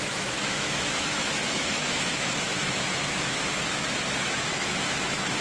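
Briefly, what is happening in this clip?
Hot spring water pouring steadily into an onsen bath: an even, unbroken rushing noise.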